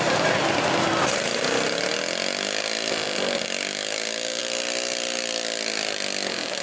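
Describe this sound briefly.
Modified garden tractor engine running at high revs under load, pulling a weight-transfer sled.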